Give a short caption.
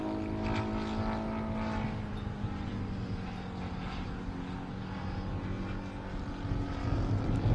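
Engine and propeller of a large radio-controlled scale model Hawker Sea Fury in flight.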